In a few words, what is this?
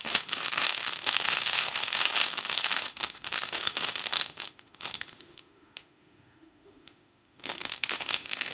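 plastic packet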